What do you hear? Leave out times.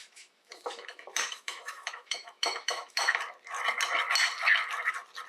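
A spoon stirring and scraping in a bowl.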